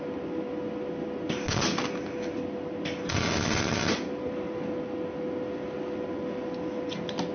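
MIG welding arc crackling in two short bursts: a brief tack about one and a half seconds in, then a longer weld of about a second.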